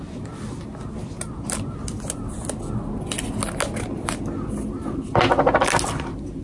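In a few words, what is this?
plastic packaging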